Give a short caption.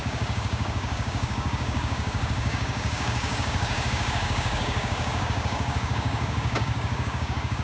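Cars and motorbikes idling and moving slowly on a wet street, a steady low engine hum.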